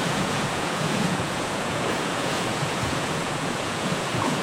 Cape Tribulation, QLD, Australia - myall beach in the morning
by the edge of the thick, spindly coastal vegetation.
recorded with an AT BP4025 into an Olympus LS-100.
Cape Tribulation QLD, Australia, 24 December 2013